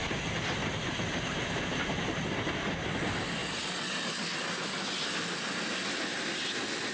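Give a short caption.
A steam cogwheel train running, its wheels clattering on the rails and steam hissing.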